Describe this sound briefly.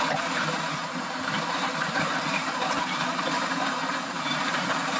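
Xiaomi electric coffee grinder's motor running steadily while it grinds coffee beans.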